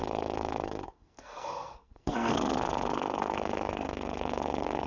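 A trumpet player's free lip buzz, lips vibrating without a mouthpiece to imitate a lawnmower. It comes as two long steady buzzes: one stops about a second in, and after a short breath a longer one runs from a little after two seconds.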